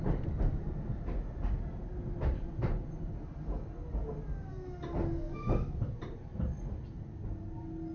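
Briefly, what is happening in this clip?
Inside a Meitetsu 6000-series electric train carriage as it runs: a steady rumble with irregular clacks of the wheels over rail joints. A motor hum falls slowly in pitch early on, and the whole sound grows quieter as the train slows.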